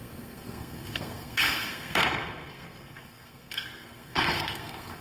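A Japanese bamboo longbow (yumi) shot from full draw: the string snaps forward on release, and about half a second later comes a sharp, loud crack of the arrow striking the target. A further short burst of noise follows near the end.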